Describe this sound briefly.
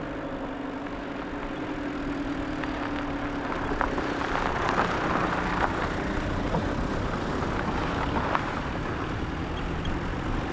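2000 Renault Kangoo's 1.9-litre diesel engine running as the van drives along a dirt track, its pitch rising and falling.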